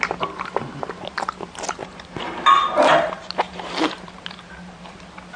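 Black Persian cat eating from a bowl: a quick run of small crisp crunches and chewing. About two and a half seconds in there is one brief, louder sound, and a few softer crunches follow it.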